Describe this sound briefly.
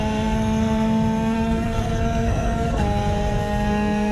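A racing kart's engine at full throttle, heard from on board.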